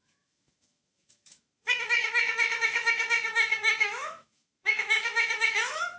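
Blue Indian ringneck parakeet giving two long, rapidly pulsing calls about one and a half seconds in, each ending in a quick rise in pitch.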